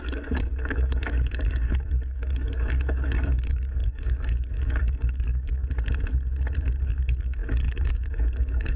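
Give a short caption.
Mountain bike riding over a forest trail, heard from a bike- or helmet-mounted action camera: a constant low rumble of wind on the microphone and tyres on the ground, with frequent short clicks and rattles from the bike.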